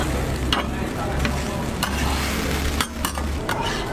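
Egg pancake sizzling on a hot flat-top griddle while a metal spatula scrapes and taps against the griddle surface in sharp clicks every half second or so.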